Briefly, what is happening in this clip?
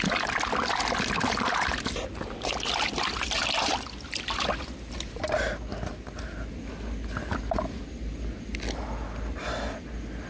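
Water splashing and sloshing in a metal pan as green bell pepper halves are rubbed and rinsed by hand.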